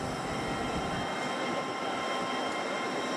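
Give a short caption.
LNER Azuma high-speed train running along the platform.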